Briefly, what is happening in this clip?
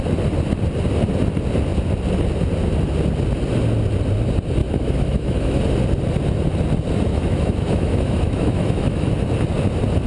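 Car engine pulling hard around a race track at lap pace.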